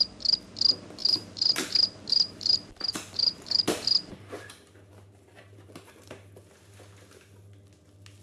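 Cricket chirping, a loud high chirp about three times a second, stopping about four seconds in. After that, faint rustling and clicks as a plastic-wrapped pump is pulled out of a cardboard box.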